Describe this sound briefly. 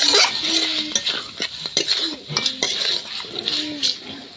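Mutton pieces frying in spiced oil in a metal karahi, sizzling as a metal spatula stirs them, with repeated scrapes and clinks of the spatula against the pan.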